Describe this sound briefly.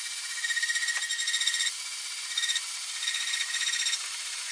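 A power tool running steadily.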